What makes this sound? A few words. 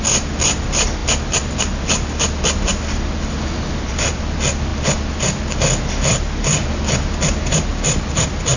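marker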